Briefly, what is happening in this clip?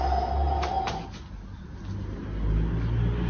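A man breathing heavily through the effort of an isometric quadriceps hold.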